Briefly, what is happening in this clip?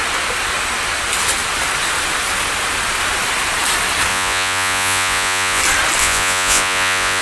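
A steady hiss with a few scattered light clicks and taps.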